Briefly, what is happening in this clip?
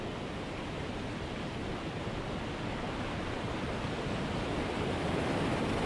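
Ocean surf.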